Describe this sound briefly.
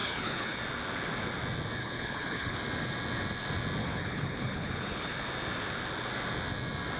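Electric motor and propeller of a Bixler RC model plane heard from its onboard camera: a high whine over loud wind rush.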